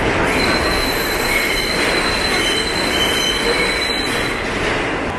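New York City subway train pulling into the station: a steady rumble of wheels on the rails, with a thin, high wheel squeal from about half a second in to about four seconds.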